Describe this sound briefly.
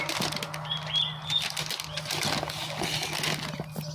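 Parchment paper crinkling and rustling under hands handling a rack of raw pork ribs, with soft tearing as the membrane is peeled off the bones.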